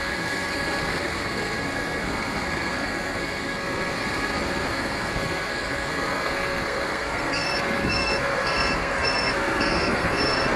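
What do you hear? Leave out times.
Custom-wound 1600kv brushless motor and propeller of a small FPV model plane running with a steady whine over a rush of wind noise.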